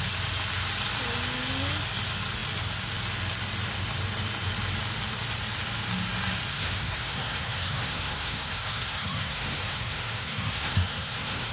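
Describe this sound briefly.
Lamb shanks and sliced shallots sizzling steadily as they brown in oil in an enamelled cast-iron pan, over a low steady hum.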